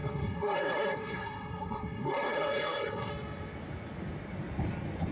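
Approaching locomotive sounding its horn in two blasts, each about a second long with a short gap between, over the low rumble of the train.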